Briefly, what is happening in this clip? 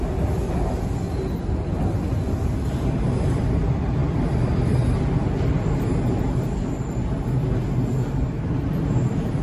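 Toronto subway car on Line 2 heard from inside, running through the tunnel: a steady rumble of wheels and running gear that grows gradually louder as the train gathers speed.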